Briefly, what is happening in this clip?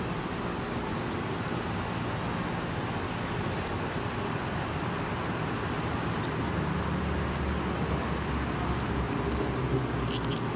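Lifted Jeep Wrangler Unlimited's V6 engine running at low speed as it comes down off a trailer and drives off.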